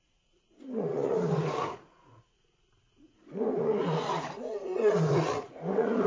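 Roaring that falls in pitch each time: one roar about half a second in, then a longer run of several roars from about three and a half seconds in.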